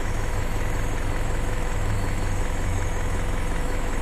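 Isuzu NRR truck's diesel engine idling steadily, a low even hum.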